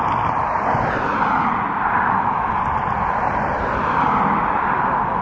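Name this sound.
jet engine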